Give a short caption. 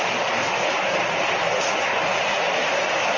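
Heavy rain falling steadily, a loud, even hiss.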